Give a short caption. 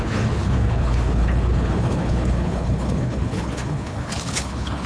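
Scania G 82M fire truck's diesel engine idling: a steady low rumble, with a few sharp clicks.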